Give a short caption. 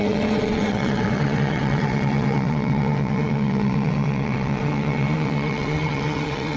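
New Holland self-propelled forage harvester running, a steady loud engine drone as it chops grass into a trailer alongside.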